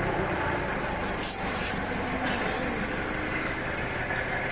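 Steady mechanical background noise, with rubbing and a few light knocks in the first couple of seconds.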